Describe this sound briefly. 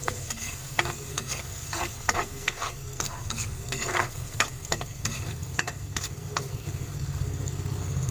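Metal spatula scraping and clinking against a wok while garlic and onion are stirred in sizzling oil, with rapid irregular clicks.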